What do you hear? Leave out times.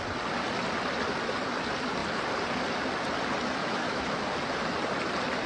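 Shallow stream rushing and splashing over rocks in a steady, even wash of water noise.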